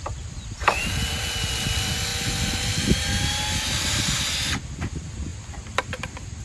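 Cordless drill driving screws into a pressure-treated 2x6 board, its motor running for about four seconds from about half a second in and then stopping. Short clicks and knocks of handling the drill and wood come before and after.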